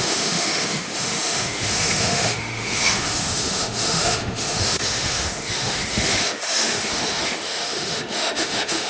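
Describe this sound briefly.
Wood lathe spinning a glued-up segmented wood blank while a hand-held turning tool cuts into it: a continuous loud scraping, rasping cut.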